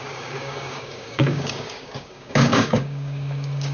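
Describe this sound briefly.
Hot air rework gun blowing steadily on a tablet's charging-connector flex cable.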